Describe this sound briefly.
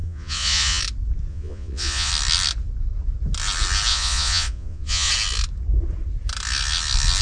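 Baitcasting fishing reel ratcheting while a hooked fish fights on the line.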